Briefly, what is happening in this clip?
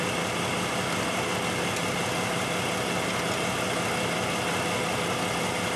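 2005 Jeep Liberty's 3.7-litre V6 idling steadily while misfiring on cylinders 4 and 6, whose ignition coils have shorted secondary windings.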